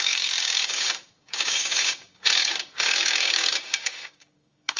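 Socket ratchet clicking as it backs out a rusted bolt from the steering knuckle, in four runs of about a second or less with short pauses between them. A couple of sharp metallic clicks follow near the end.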